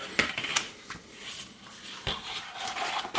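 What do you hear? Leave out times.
Paper and cardboard handled by hand: a card and the white cardboard insert of a tablet box being slid and moved, with rustling, scraping and several light taps.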